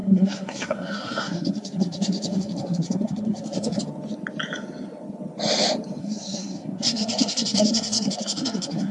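A broad-tip marker scratching across kraft paper in bursts of quick back-and-forth shading strokes, with a few single longer strokes between them.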